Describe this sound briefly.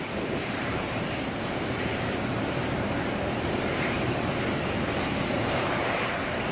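Jet engines of a Boeing 777 airliner landing and rolling out along the runway: a steady, unbroken engine noise.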